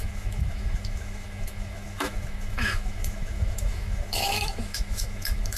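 Mouth and spoon sounds of a man eating Vegemite off a soup spoon: a sharp click about two seconds in and a short rasping noise near the end, over a steady low hum.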